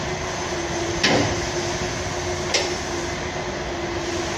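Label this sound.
workshop noise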